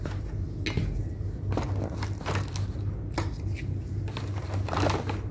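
Light crinkling and rustling with scattered small clicks as a bread sandwich is handled and pulled open, with a slightly louder rustle about four and a half seconds in. A steady low hum runs underneath.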